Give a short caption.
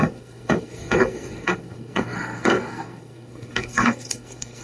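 A cat gripping and biting a stuffed glove on a wooden stick.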